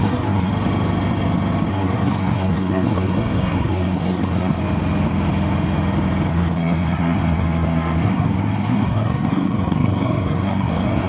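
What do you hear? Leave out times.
Harley-Davidson Sportster 883's air-cooled V-twin running steadily while riding.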